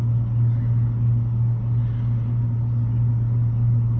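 Steady low hum with a rumble underneath, unchanging throughout.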